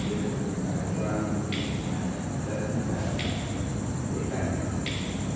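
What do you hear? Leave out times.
Steady high, shrill insect-like tone.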